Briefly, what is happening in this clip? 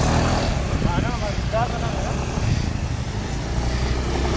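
Small motor scooter engine running as it is ridden in circles through loose beach sand, with a steady low engine note throughout.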